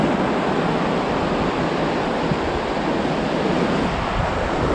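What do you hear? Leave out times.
Ocean surf breaking and washing over the beach in a steady rush, with wind buffeting the microphone.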